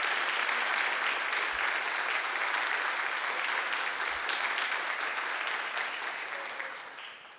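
Audience applauding, a dense steady clapping that dies away about seven seconds in.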